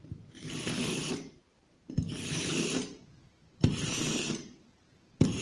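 Kitchen knife blade pulled repeatedly through a disc knife sharpener with eight high-carbon steel discs, sharpening the edge: four strokes of metal-on-metal scraping, each lasting about a second and coming about every second and a half. The later strokes start with a sharp click as the blade enters the discs, and the last begins near the end.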